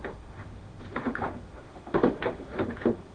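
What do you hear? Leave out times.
Heavy 12 V gel batteries (MK Power 8G27) being set down and shifted into a mobility scooter's battery tray: a series of knocks and clunks.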